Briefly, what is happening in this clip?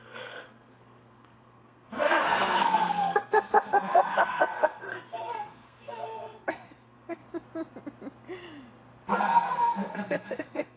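Hearty laughter in two loud bouts, each breaking into rapid ha-ha pulses.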